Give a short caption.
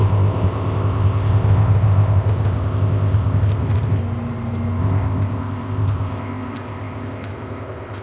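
Diesel railcar running away along the track.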